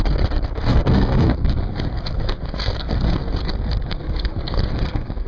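Gale-force wind buffeting the microphone in gusts, the strongest about half a second in.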